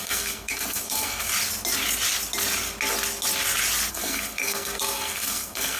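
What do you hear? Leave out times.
A spatula stirring coriander seeds, dal and dried red chillies as they dry-roast in an iron kadai: a steady scraping and rattle of seeds against the pan.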